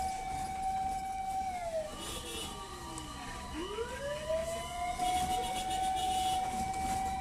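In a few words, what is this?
siren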